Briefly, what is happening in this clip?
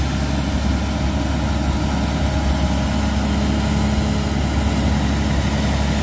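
Diesel engine of a Caterpillar motor grader running steadily as the machine works, pushing gravel with its blade; the drone slowly grows louder as the grader comes closer.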